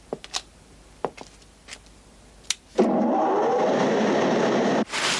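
A few faint scattered clicks, then an engine-like motor sound starts abruptly about three seconds in, runs steadily for about two seconds and cuts off suddenly. A loud, even rushing hiss follows.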